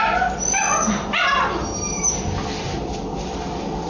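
Puppies in shelter kennels yipping: three sharp, high barks that each drop in pitch in the first second and a half, then quieter.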